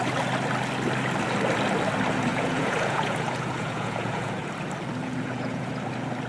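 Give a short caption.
Water rushing and splashing around the plastic-barrel pontoons of a small boat driven by a trolling motor, with the motor's steady low hum underneath.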